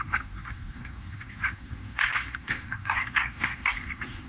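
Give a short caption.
Hard plastic makeup cases being handled and pulled apart: sharp, irregular clicks and taps, some in quick clusters, with light rubbing between them.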